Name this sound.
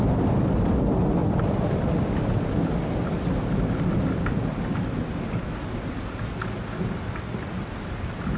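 thunderstorm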